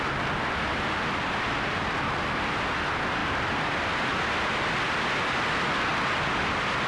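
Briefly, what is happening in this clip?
Loud wind rush over a wingtip-mounted GoPro on a model plane in flight, with the plane's supercharged YS 115 four-stroke model engine running underneath.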